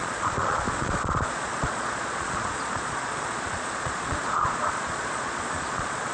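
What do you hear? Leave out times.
Steady background hiss.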